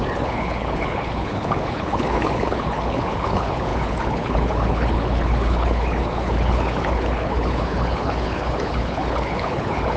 registrazione effettuata sulla sponda del fiume Candigliano con uno Zoom H2N in modalità MS